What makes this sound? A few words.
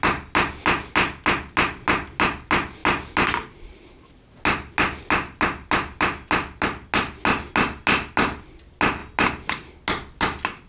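hammer on anvil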